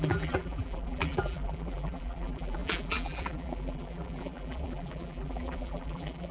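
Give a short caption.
A metal ladle clinks and scrapes against a stainless steel pot while a thick stew is stirred.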